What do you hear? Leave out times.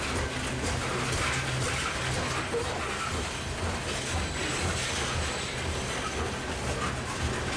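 Coal hopper cars of a freight train rolling past, their wheels on the rails making a loud, steady running noise.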